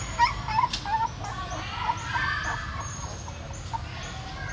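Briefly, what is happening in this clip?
Young puppies whimpering and squealing with short, high-pitched cries.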